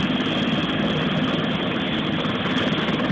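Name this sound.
helicopter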